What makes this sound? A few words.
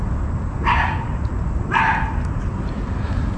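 dog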